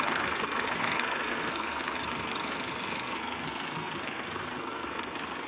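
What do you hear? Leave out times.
Mahindra Novo 605 DI tractor's diesel engine idling steadily, running well with its new timing-cover pulley bearing and oil seal fitted.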